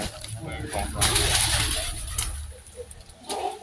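Pigeons cooing in a few short, low calls over a steady low rumble.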